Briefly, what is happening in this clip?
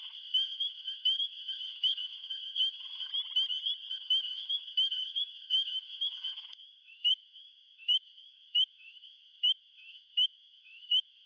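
Spring peepers calling.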